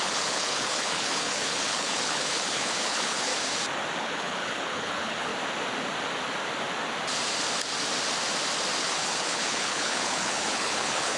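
Waterfall splashing down a rock face: a steady rush of falling water, with a single sharp click about seven and a half seconds in.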